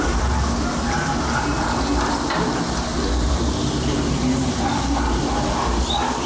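Steady water noise from aquarium filtration and bubbling, with a low rumble underneath. A single click comes about two seconds in, and two short high chirps near the end.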